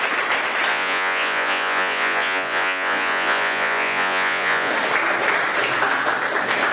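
Audience applauding: many people clapping together, loud and steady.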